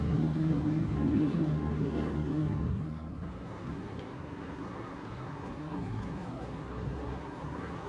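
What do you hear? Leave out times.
Street ambience of people talking in the background and road traffic.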